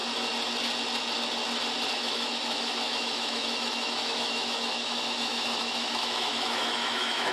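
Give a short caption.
Harbor Freight drill press, converted for wood carving, running at speed with a small carving burr in the chuck: a loud, steady motor and spindle whine with a steady hum beneath.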